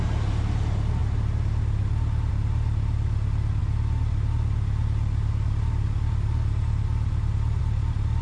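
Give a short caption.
A road vehicle being driven: a steady low engine and road drone.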